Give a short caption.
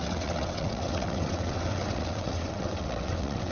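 Large rubber tyre dragged by a pair of Ongole bulls over a dirt road, giving a steady rough scraping rumble.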